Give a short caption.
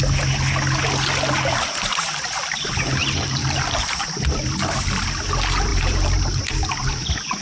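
Low electric hum of a bass boat's trolling motor, switching on and off in stretches, with a few sharp clicks from a baitcasting reel being cast and wound in.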